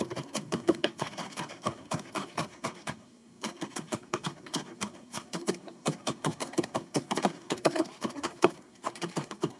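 Chef's knife rapidly mincing red bell pepper on a plastic cutting board: quick, sharp chopping taps several a second, with a couple of brief pauses.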